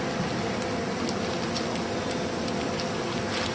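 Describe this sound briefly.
Steady machine hum and hiss from equipment running in the room, with a few soft taps and rustles as gloved hands roll nori and rice on a wooden board.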